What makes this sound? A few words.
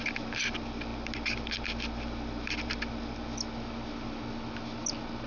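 robin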